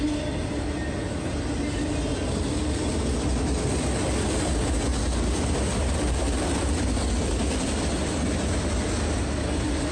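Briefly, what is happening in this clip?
Long freight train of autorack cars rolling steadily past, a loud continuous rumble and clatter of steel wheels on rail with a thin steady wheel squeal running through it.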